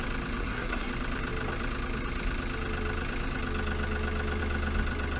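Farm tractor engine running steadily, heard from inside the cab.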